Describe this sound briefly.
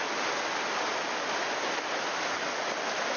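Steady rush of a mountain stream cascading over boulders in white water.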